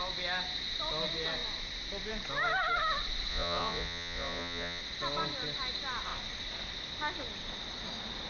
199縣道4K, Mudan Township, Pingtung County - Mountain road
Beside the road, The sound of cicadas, Mountain road, Cycling team, Traffic sound
2 April 2018, 10:38